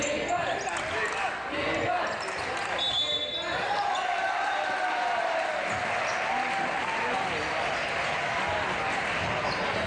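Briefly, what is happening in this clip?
Basketball bouncing on a hardwood court over the constant chatter and shouting of players and spectators in a large sports hall.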